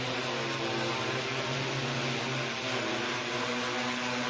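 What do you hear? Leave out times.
Six-rotor agricultural spraying drone flying overhead.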